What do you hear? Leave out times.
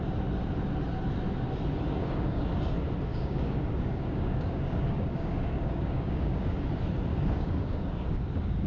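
New York City subway train running steadily through a tunnel, heard from inside the car: a continuous loud rumble of wheels on the rails and car noise.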